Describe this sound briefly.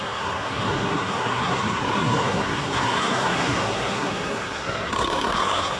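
Tractor diesel engines running steadily under load as the tractors push soil with rear blades.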